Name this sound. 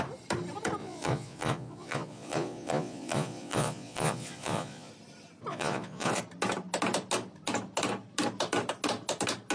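hammer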